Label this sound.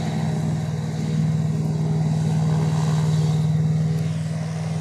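airboat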